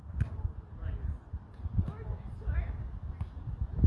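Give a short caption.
A volleyball struck hard by hand.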